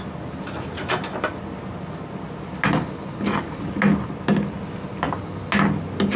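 A wooden spatula knocks and scrapes against a black kadai while it turns gulab jamuns in sugar syrup. There are about eight sharp, irregular knocks, the loudest about two and a half and three and a half seconds in.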